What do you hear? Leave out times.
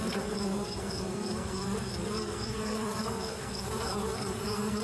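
Honey bees buzzing at a hive entrance: a steady, many-bee hum that wavers slightly as individual bees fly past the microphone.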